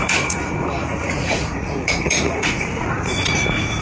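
Metal spoons clinking against dishes and ice cream cups during eating: about five light, sharp clicks scattered through, a couple with a brief ring.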